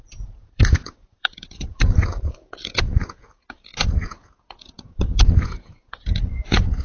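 A Cudeman 145-L bushcraft knife shaves wood from a stick in crunchy scraping strokes, about one a second, with a sharp click about half a second in.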